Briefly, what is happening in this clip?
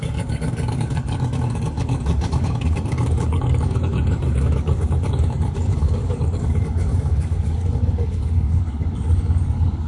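Mercury outboard motor on a small race boat running at low speed, churning the water as the boat moves along the canal.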